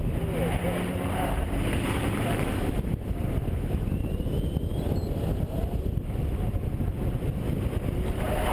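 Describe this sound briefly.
2010 Chevrolet Camaro V6 driven hard through an autocross course.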